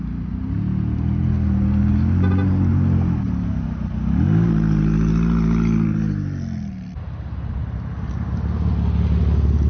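McLaren sports car's engine as it drives slowly past, with a sharp rise in revs near the middle that falls away again. A black Mk4 Toyota Supra's engine then runs low and steady as it rolls up near the end.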